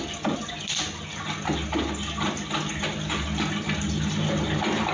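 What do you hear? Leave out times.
Water running and trickling steadily, with many irregular small drips and splashes over a low hum.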